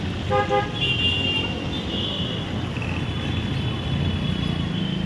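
Chicken deep-frying in a large wok of bubbling oil over a steady low rumble of roadside traffic, with a brief pitched beep about half a second in.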